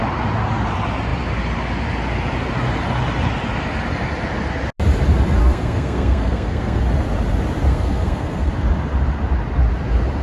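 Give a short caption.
Steady outdoor background of road traffic with wind on the microphone.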